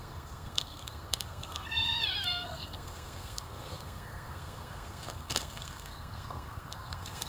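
A cat meowing once, about one and a half seconds in: a short, wavering meow that dips slightly in pitch. A few faint clicks are scattered around it.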